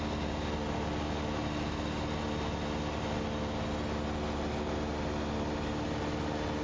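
Cessna 172's single piston engine and propeller running steadily in flight, heard from inside the cabin as an even drone of several low tones over a haze of air noise.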